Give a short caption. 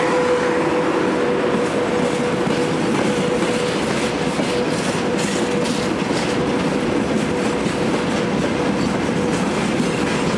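VL80-series two-section AC electric freight locomotive and its train passing close, wheels clattering over rail joints under a steady electric hum.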